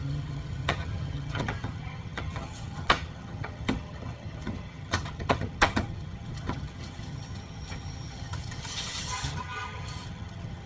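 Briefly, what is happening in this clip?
Scattered light clicks and knocks of hands on the plastic casing and power button of an HP Color LaserJet Pro MFP M181fw.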